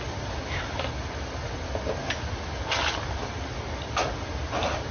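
Steady low rumble of a running Trane rooftop HVAC unit, with scattered metallic clicks and clatters of hand tools being handled and searched through. The loudest clatters come about two and a half and four seconds in.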